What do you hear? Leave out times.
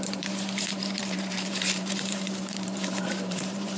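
Aluminum foil crinkling and crackling in quick, irregular clicks as gloved fingers press and fold it over onto itself, over a steady low hum.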